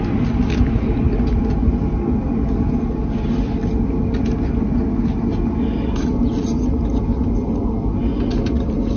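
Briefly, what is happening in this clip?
Light clicks and soft handling noises as raw flounder are lifted and moved about on a perforated aluminium tray.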